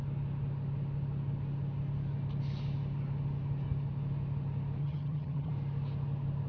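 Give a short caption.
Tour bus engine idling with a steady low hum, heard from inside the bus.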